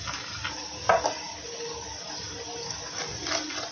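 Water poured from a plastic cup into a steel bowl of maida and cornflour, then a plastic spoon stirring it into a thin batter against the steel bowl. Faint throughout, with a light knock about a second in.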